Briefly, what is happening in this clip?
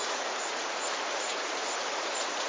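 Countryside ambience with a steady hiss under it. Over the hiss, an insect keeps up an even, very high pulsing chirp, and a bird gives short falling calls in small groups of one to three notes a few times.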